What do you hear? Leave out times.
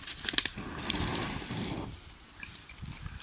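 Irregular rustling, crackling and crunching as dry twigs and pine brush are handled and pushed onto a small fire in snow.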